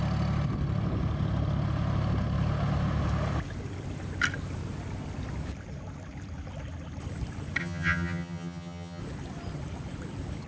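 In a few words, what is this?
tractor engine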